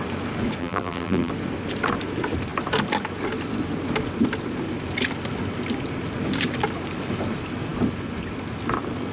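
Wind and water lapping against a small boat's hull, a steady low wash, with a handful of short sharp clicks and taps scattered through it.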